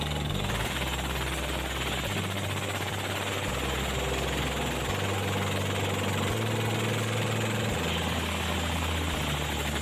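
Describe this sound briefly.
Belt-driven ice crusher running on a fishing-port quay, a loud and steady mechanical din.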